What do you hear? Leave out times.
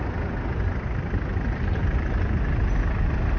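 Steady low vehicle engine rumble.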